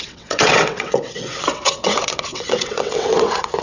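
Styrofoam block being pushed and worked into a small metal pail for a tight pressure fit, scraping and knocking against the pail's sides. There is a louder scrape about half a second in, then scattered scratchy rubbing.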